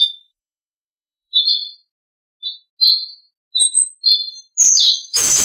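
Wild songbirds chirping in short, high notes, sparse at first and coming faster in the second half. Near the end a loud, harsh burst of noise lasting about half a second.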